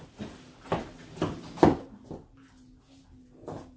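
A handful of dull thumps and shuffles as a large play mat is handled and set down on the floor. The loudest thump comes about halfway through, and a last one near the end.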